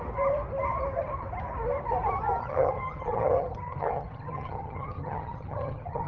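A pack of drag-hunt hounds giving tongue: many overlapping baying and yelping calls with no pause.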